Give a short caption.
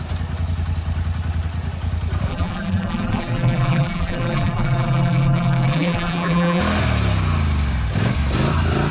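Off-road vehicle engines idling steadily.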